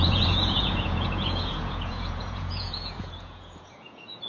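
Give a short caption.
Several small birds chirping and singing over steady outdoor background noise.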